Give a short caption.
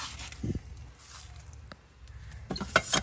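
Clicks and knocks of the disconnect being handled, a sharp clunk as it goes back in.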